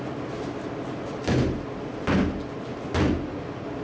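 Three loud, sharp thuds, a little under a second apart, each with a short ringing tail.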